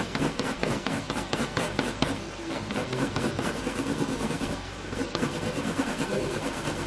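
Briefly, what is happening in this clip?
Soft 8B graphite pencil scratching on hot-press watercolour paper in many short, quick shading strokes, laying down dark tone.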